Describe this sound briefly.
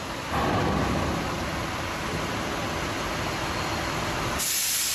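Large truck manoeuvring.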